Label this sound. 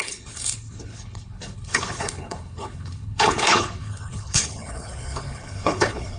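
ratchet wrench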